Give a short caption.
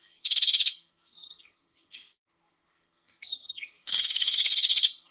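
Prenjak lumut lure call.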